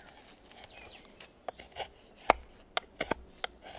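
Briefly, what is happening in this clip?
Irregular sharp clicks and knocks with short scraping strokes: hand tools working wood while a wooden frame saw is being built. Insects buzz faintly in the background.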